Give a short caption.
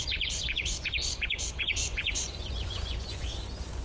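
Birds singing in bursts of rapid, high repeated notes, with scattered single chirps between them and a steady low hum underneath.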